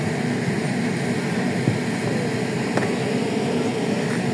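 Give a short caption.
Steady, noisy mechanical rumble of a tuna fishing vessel's engines and deck machinery.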